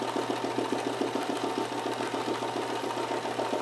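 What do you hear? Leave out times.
Kenmore 158.1914 sewing machine stitching continuously at a steady speed for free-motion embroidery: a fast, even run of needle strokes over the motor's hum.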